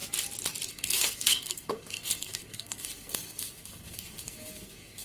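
Plastic salt packet crinkling and rustling as it is torn open by hand, with a few small clicks, dying down near the end.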